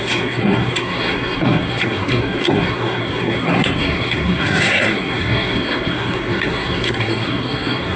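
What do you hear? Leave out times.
Chewing watermelon right at the microphone.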